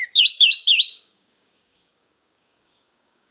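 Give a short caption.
Orange-headed thrush singing.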